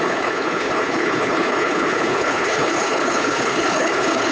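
Vertical milling machine running steadily while taking a light skim cut across a Harley-Davidson panhead engine case. A faint high whine comes in about halfway through.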